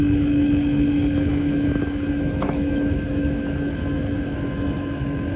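Luko 12-volt compressor fridge/freezer running with a steady hum that fades near the end as the compressor geared down a notch: the slower speed of eco mode.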